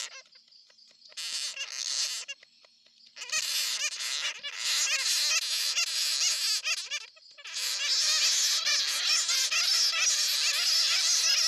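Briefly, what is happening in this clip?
Many bats squeaking and chattering together in a dense, continuous chorus of high chirps, recorded from bats caught in a net.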